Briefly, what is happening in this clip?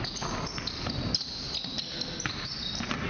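Basketball being dribbled on a gym floor during game play, a run of sharp bounces with players' voices in the background, echoing in a gymnasium.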